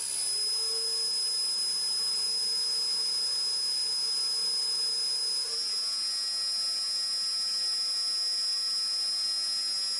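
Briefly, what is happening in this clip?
Spindle of a DMG DMU 100 monoBLOCK five-axis machining center free-running with no workpiece.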